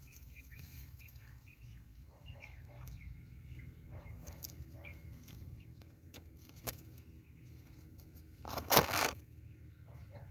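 Close rustling and handling noise among grass over a steady low rumble, with scattered small clicks and one loud, brief rustle about eight and a half seconds in.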